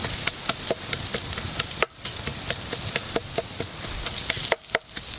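Fat dripping from whole ducks roasting over a pit of glowing embers, sizzling on the coals as a steady hiss full of irregular crackles and pops. The sound drops away briefly twice, about one and a half and four and a half seconds in.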